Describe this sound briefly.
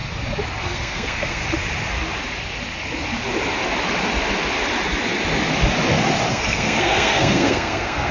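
Small waves breaking and washing up onto a sandy beach.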